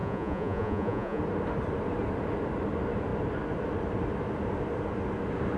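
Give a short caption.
Steady loud drone of heavy machinery: a constant low hum over a rumble.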